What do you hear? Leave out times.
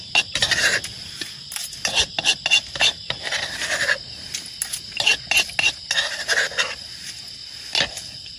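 A person handling things at a campsite: repeated rubbing, scraping and sharp clicks.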